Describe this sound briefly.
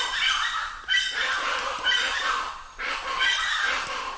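Plain chachalaca (Ortalis vetula) calling.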